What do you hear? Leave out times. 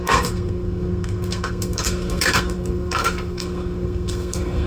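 Scattered clicks and taps of handling noise close to the microphone.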